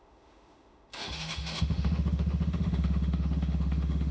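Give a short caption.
Ignition keys clicking.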